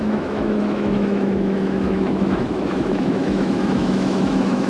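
Bass boat's outboard motor running at a steady high speed, with wind and water rushing past and the hull thudding over the chop.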